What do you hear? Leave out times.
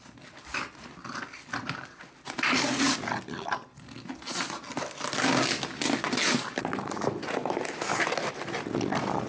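French bulldog ripping and chewing a cardboard parcel box: irregular bursts of tearing and crinkling cardboard, with short pauses between rips.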